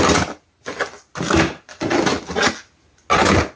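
Handling noise from unpacking: plastic-packed wax bars and packaging rustling and knocking as they are taken out of a cardboard box, in about five short bursts with brief silent gaps.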